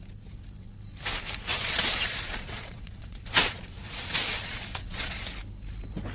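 A straw broom sweeping the ground: a few separate swishing strokes, the longest about one and a half seconds in, then shorter and fainter ones.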